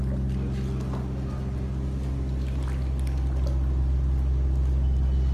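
Steady low hum of the screed pump's engine driving liquid anhydrite screed through the hose, with the screed pouring and splashing out of the hose onto the floor.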